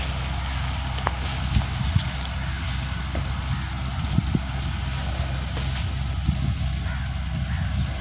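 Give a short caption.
Tractor diesel engine idling steadily.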